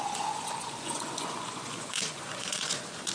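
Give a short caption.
Tap water poured from a pitcher into a glass canning jar of dry beans, the filling note rising in pitch as the jar fills.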